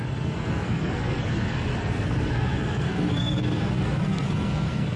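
Steady low rumble of vehicles, broken off for an instant about five seconds in.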